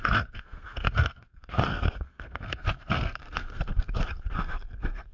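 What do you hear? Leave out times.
Handling noise on an action camera: a hand rubbing and scraping over the camera housing, with irregular scratchy bursts.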